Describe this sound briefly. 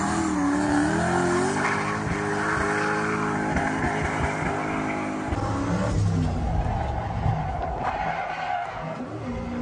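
Turbocharged Chevrolet Silverado's engine revving hard while drifting, its pitch rising and falling over and over, with tires squealing and skidding.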